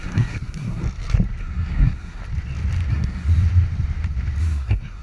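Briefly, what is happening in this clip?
Strong wind buffeting the microphone and water rushing past the hulls of a Nacra 14 catamaran sailing at speed.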